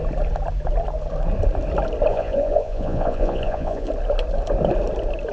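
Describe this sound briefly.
Underwater sound picked up by a GoPro in its waterproof housing: muffled water movement with an uneven crackle and scattered faint clicks.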